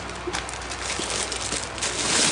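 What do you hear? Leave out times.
Plastic bag and plastic packing crinkling and rustling in short, scattered bouts as a wrapped item is handled and lifted out of a cardboard box.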